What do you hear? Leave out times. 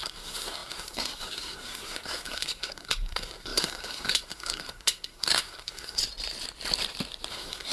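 Black plastic mailer bag crinkling and rustling as it is handled and torn open by hand, with irregular crackles and a few sharper ones.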